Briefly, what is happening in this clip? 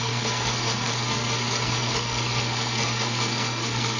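Atlas-built Craftsman 6-inch bench lathe running steadily under its electric motor and belt drive: a constant motor hum with the whir of the spindle and drive, as the tool turns an aluminum workpiece.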